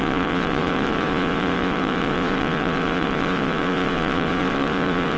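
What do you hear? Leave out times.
Powered parachute's engine and pusher propeller running steadily in cruise flight: a loud, even hum that holds one pitch throughout.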